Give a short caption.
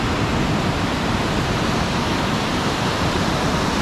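Ocean surf breaking and washing up a sand beach: a loud, steady rush with no distinct strokes.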